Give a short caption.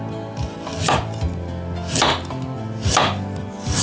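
Kitchen knife cutting daikon radish on a wooden cutting board.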